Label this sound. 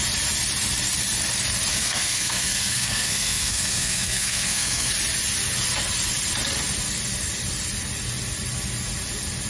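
frying pan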